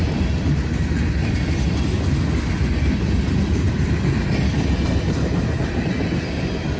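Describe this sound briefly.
Union Pacific manifest freight train's cars, covered hoppers and tank cars, rolling past close by: a loud, steady rumble and clatter of steel wheels on rail, with faint high squealing tones coming and going.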